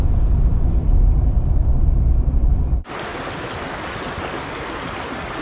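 Steady low rumble of a Jeep heard from inside the cabin while it drives. About two and a half seconds in this cuts abruptly to a small creek running over rocks between snowbanks, a steady rushing hiss of water.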